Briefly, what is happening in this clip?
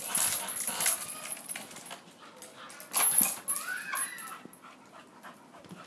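A dog leaping at and hanging from a hanging rope tug toy, making small vocal sounds as it tugs.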